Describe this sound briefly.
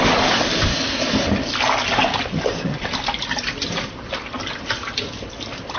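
Water splashing and sloshing as blanched spinach is swished by hand in a bowl of water and lifted into a stainless mesh colander, rinsing sand out of the leaves.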